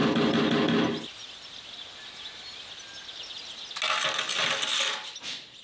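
Rubber mallet tapping fast on a granite countertop slab, about six blows a second, bedding the slab level on its mortar; the tapping stops about a second in. After a pause, a scraping noise lasts about a second and a half.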